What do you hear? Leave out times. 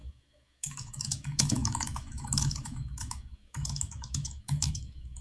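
Computer keyboard typing in quick runs of keystrokes, with a couple of short pauses.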